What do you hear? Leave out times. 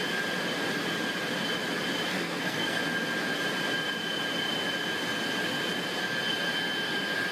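Steady poultry-processing machinery noise with a high, steady whine, over vigorously churning water in a stainless-steel tank.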